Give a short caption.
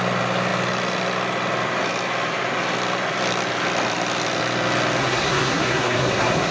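Diesel farm tractor engines running steadily under load while rotary tillers work the soil. The sound shifts at each cut between tractors.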